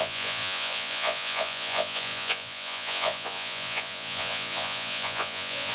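Diced red and yellow bell peppers and spinach sizzling steadily in a nonstick frying pan while a wooden spatula stirs them, with repeated light scrapes and taps of the spatula against the pan.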